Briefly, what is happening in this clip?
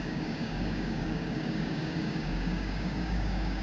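Background street noise.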